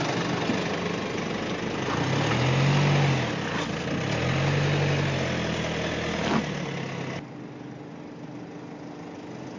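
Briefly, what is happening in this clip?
Mercedes-Benz GLC SUV's engine working under load on off-road slopes, its note rising and falling several times as the throttle is opened and eased.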